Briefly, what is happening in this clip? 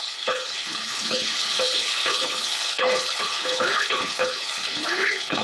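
Onions and ginger-garlic paste sizzling in hot ghee in a cooking pot, stirred with a spoon that knocks and scrapes against the pot now and then.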